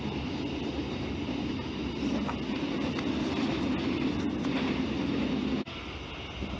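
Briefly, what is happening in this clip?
Steady rumble and rattle of a passenger train's carriage running along the rails, heard from inside the carriage.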